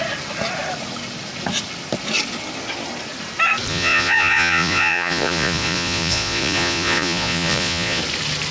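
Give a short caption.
Cleaver chopping on a wooden chopping block: a few heavy separate strikes.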